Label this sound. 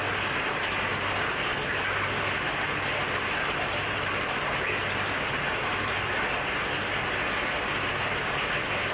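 water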